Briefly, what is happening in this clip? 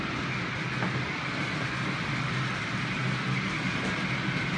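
Several OO gauge model trains running on the layout's track: a steady whir of small motors and wheels on the rails.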